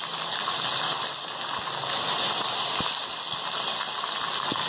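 Raw chicken pieces frying in hot mustard oil and ginger-garlic paste in a karahi, a steady sizzling hiss, with a few light knocks.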